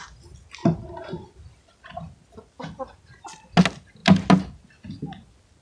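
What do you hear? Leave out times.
Wooden beehive parts being handled: scattered wooden thunks and knocks.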